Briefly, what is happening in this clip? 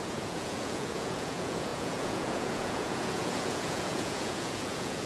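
Steady wind ambience.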